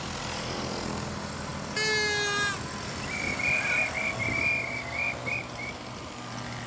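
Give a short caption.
VéloSoleX mopeds riding past in a parade, their small two-stroke engines running steadily.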